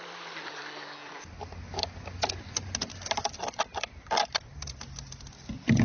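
Irregular clicks, taps and rattles of a 3D-printed plastic RC boat hull being handled and its hatch cover pulled off, with a brief louder rustle near the end.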